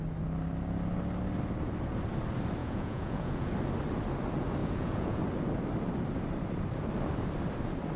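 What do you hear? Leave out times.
Heavy wind rush over a helmet-mounted camera's microphone at road speed, with a Yamaha MT-07's parallel-twin engine running underneath.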